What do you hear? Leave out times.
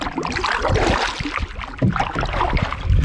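Kayak paddle strokes: the double-bladed paddle dipping and splashing in the water on alternate sides, with water dripping and scattered knocks.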